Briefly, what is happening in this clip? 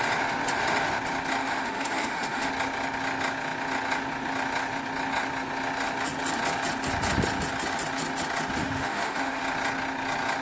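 Sheldon metal lathe running under power.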